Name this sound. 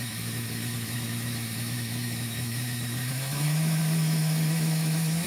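nitro engine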